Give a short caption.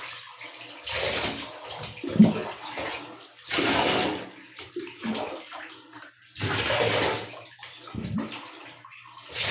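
Water poured from a cup over a dog standing in a bathtub, splashing down into the tub water.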